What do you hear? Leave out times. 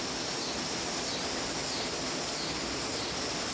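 Steady rain falling, with cicadas droning in a high band that wavers and dips now and then.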